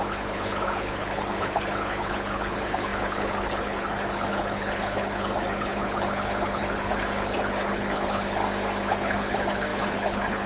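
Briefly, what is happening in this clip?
Aquarium water trickling steadily, with a constant pump hum under it.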